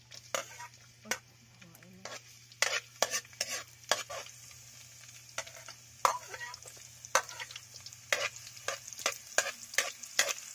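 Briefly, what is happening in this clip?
Hot oil sizzling in a wok as garlic, onion, chilli and lemongrass are sautéed, with a metal ladle scraping and clinking against the pan many times.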